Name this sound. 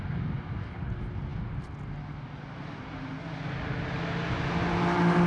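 rally car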